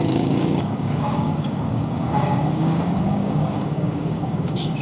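Deep-frying: khajla dough sizzling in a large wok of hot oil while steel ladles scoop and pour the oil over them, above a steady low rumble.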